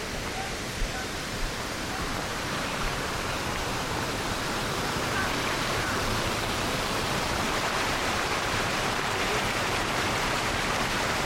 studenice, slovenia - confluence, three springs
Poljčane, Slovenia, 1 May 2013